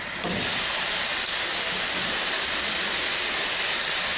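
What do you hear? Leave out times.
Steady cooking hiss from pots on a gas stove.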